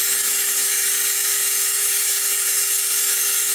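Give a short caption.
Milling machine running as an end mill cuts a key slot in a steel arbor: a steady whine with a few held tones over the hiss of cutting.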